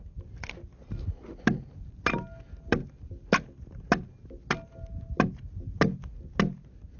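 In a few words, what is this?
axe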